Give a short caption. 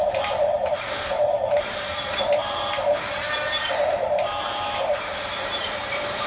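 Electric drive motors and gearboxes of a Huina 1569 RC toy bulldozer whirring in short bursts as it is nudged back and forth on its tracks.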